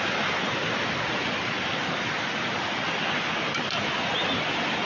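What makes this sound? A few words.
ocean waves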